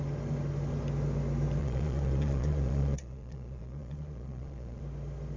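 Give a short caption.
Steady low hum that slowly swells and drops back suddenly several times, with faint scattered clicks of a lock pick and tension wrench working the pins inside a lock cylinder.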